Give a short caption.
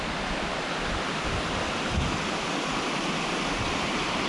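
Steady rushing of water spilling over a weir spillway.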